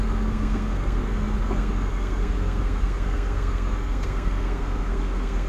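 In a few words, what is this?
car engine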